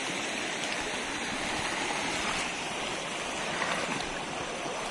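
River water rushing steadily over stones.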